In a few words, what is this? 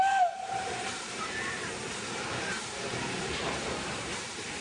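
steam whistle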